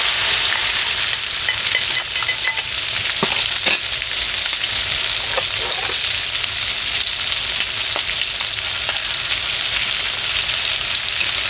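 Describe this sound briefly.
Chicken thighs frying in hot oil in a cast-iron skillet, with green beans cooking in a stainless steel pan: a steady sizzle.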